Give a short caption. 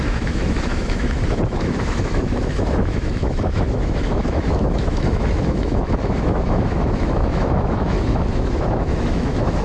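Wind buffeting an action camera's microphone as a Pace RC295 mountain bike rolls down a dirt singletrack, with tyre noise on the grit and small rattles and clicks from the bike throughout.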